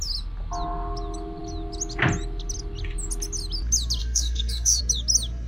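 Small birds chirping continuously in rapid, high, short down-slurred notes. A single sharp knock sounds about one and a half seconds in, and a faint steady hum lasts through the first half.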